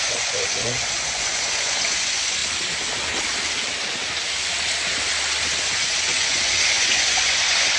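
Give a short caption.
Steady rushing of a small waterfall and stream cascading over rock ledges, an even hiss throughout.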